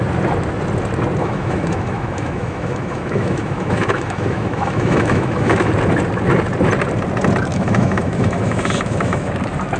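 Cabin noise of a 4x4 driving on a rough dirt track: steady engine and tyre rumble with a constant low hum, and many small rattles and clicks from stones and loose gravel. A few sharper knocks near the end.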